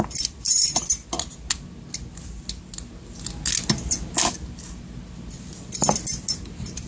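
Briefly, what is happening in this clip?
Small brass and steel lock parts clicking and clinking as a padlock cylinder is taken apart by hand.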